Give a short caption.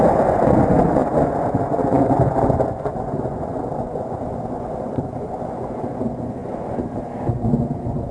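Thunderclap in a night thunderstorm: a sudden crack.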